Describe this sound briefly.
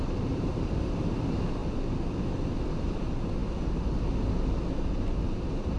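Van's heater fan blowing at full speed to keep the windscreen clear of frost: a steady rushing noise that does not change, over a low rumble from the van driving.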